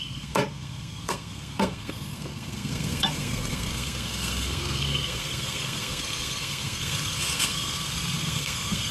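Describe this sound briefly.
Butcher's cleaver chopping through goat head and leg pieces on a chopping block.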